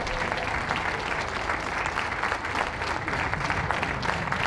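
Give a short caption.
Audience applauding steadily, many people clapping at once.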